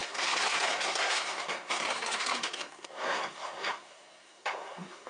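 Plastic zip-top bag and paper bag crinkling and rustling as they are handled: a long run of quick crackles, then a short burst near the end.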